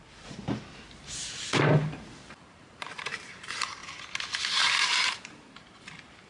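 Handling of a cardboard chocolate box: a sharp knock on the table about two seconds in, then a couple of seconds of crinkly rustling as the foil inner wrap is opened and the plastic tray is slid out.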